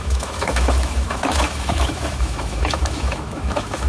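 Light rustling and a few scattered short clicks as a branch carrying a cut honeycomb is handled, over a low steady rumble of wind on the microphone.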